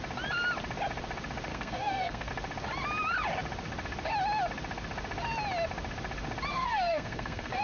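Newborn kitten mewing: about eight faint, short, high-pitched cries, one every second or so, each rising then falling in pitch.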